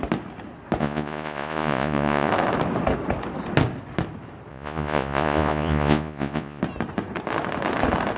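Aerial fireworks shells bursting in quick succession: many sharp bangs and crackles over a continuous rumble, with the biggest bangs about four and six seconds in.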